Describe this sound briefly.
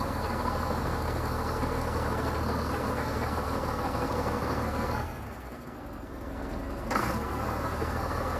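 Scania P 93HL truck's diesel engine running steadily while it drives the loader crane's hydraulics.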